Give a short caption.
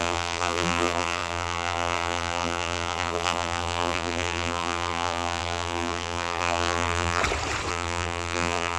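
Many fish splashing and churning at the surface of a pond as they crowd in to take floating feed: a continuous crackling, watery splashing.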